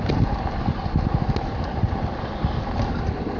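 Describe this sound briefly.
Steady hum inside a car's cabin with a constant mid-pitched tone.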